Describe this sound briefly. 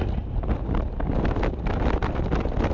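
Mazda MX-5 Miata's four-cylinder engine accelerating hard in third gear, revs climbing steadily, under loud wind buffeting on the microphone in the open cockpit.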